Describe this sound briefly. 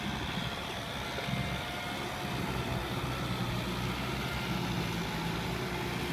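Kubota farm tractor's diesel engine running steadily under load as it churns through deep mud, its pitch rising and falling a little.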